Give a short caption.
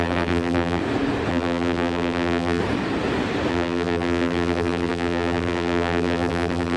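Freight train of loaded open wagons rolling past, a steady noise of steel wheels on the rails.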